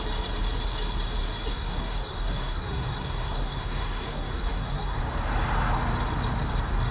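A steady low background hum with a faint hiss, and soft rustling of a cloth being handled near the end.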